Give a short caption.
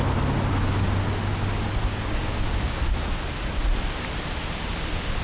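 Wind rushing through the trees and buffeting the microphone in a steady noisy roar.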